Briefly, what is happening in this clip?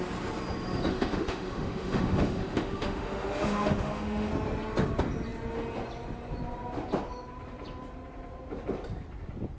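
Enoshima Electric Railway (Enoden) electric train passing close by, its wheels clicking over the rail joints, with a squealing whine from the wheels and motors.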